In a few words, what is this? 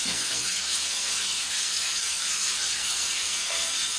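water tap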